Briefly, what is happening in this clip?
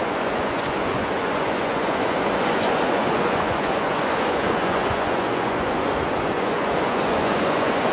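Sea surf and wind on the microphone, a steady noise with no clear train sound standing out.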